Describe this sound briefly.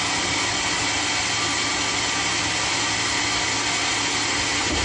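Homemade band sawmill running steadily, its band blade sawing through a waterlogged, rotting wadang log.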